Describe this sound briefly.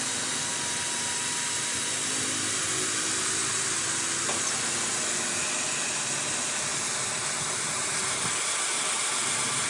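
Tool-post grinder with a small abrasive wheel grinding the bore of a drive-shaft yoke spinning in a lathe chuck: a steady high hiss of grinding over the running lathe, which stays even throughout.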